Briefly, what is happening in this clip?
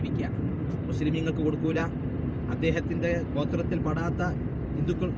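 Talking inside a moving car, over the steady low hum of the car's engine and road noise in the cabin.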